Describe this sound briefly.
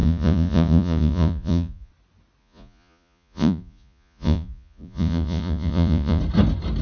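Plasterboard jab saw cutting through a plasterboard wall with rapid back-and-forth strokes. It comes in several runs broken by short pauses and a few single strokes.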